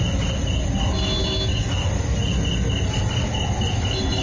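Crickets chirping in a steady pulsing rhythm that drops out briefly a little after a second in, over a low steady background rumble.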